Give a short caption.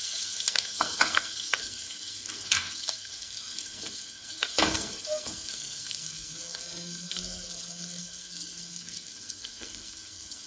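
Chopped garlic and green chillies with cumin sizzling in hot oil in an aluminium pressure cooker, stirred with a wooden spatula.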